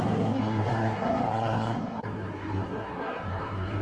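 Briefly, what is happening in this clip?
Classic rally car engine revving hard through a bend, its pitch climbing and dropping with the gear changes.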